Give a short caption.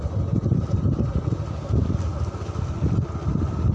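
A small vehicle travelling down a lane, heard from on board.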